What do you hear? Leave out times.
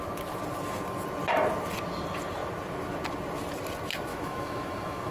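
Hard plastic and metal parts of a pop-up headlight motor clicking and knocking as its drive gear and shaft are worked out of the housing by hand: four short knocks.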